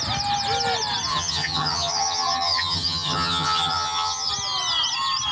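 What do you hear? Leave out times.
A crowd of men whistling and calling out at a large flock of just-released pigeons: many shrill, warbling whistles overlapping with rising-and-falling shouted calls.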